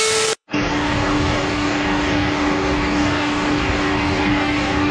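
A short burst of TV-static noise with a steady tone, cut off sharply, then a steady hiss with a low hum under it from dense white vapour venting out of an electric car at a charging post.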